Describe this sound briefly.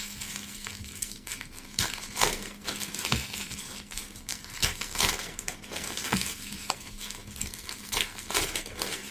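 Trading card pack wrappers crinkling and tearing as packs are ripped open, in quick irregular bursts of crackle, over a faint steady low hum.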